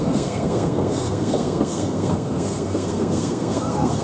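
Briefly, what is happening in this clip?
Narrow-gauge steam train running across a timber trestle bridge, heard from its carriage: a steady rumble of the wheels and carriages.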